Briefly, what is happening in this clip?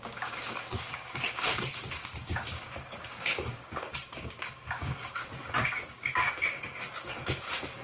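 Kittens scrabbling and patting at the fabric cover of a motorized cat toy and the carpet, a run of irregular soft scratches and taps.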